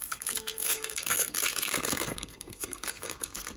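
Packaging being handled and opened by hand, crinkling and tearing, with scattered rustles and clicks and a denser stretch of crinkling around the middle.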